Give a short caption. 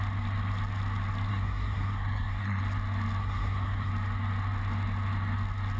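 Kawasaki ZRX motorcycle's inline-four engine running at a steady pitch while cruising, its low note holding level throughout.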